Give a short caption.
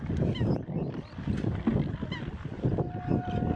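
A crowded flock of mute swans calling, many short overlapping calls over a dense, busy din of birds pressing round at feeding time.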